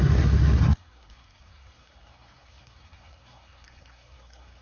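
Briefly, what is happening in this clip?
A shallow creek trickling over rocks, fairly faint.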